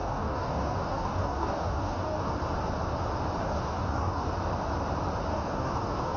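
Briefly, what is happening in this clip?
Steady cabin noise inside an aerial refueling tanker's boom operator station: a constant drone of the engines and rushing airflow.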